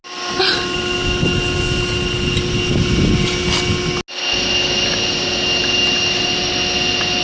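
A steady mechanical hum made of a few constant tones, cut off to silence twice for a moment, with a short metallic clink about a second in as plough parts are handled.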